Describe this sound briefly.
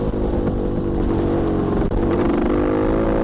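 Dirt bike engine running under load along a rough trail, revving up and down repeatedly with the throttle.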